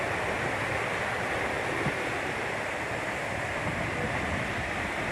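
Tall, narrow waterfall falling onto a rock face: a steady rush of splashing water.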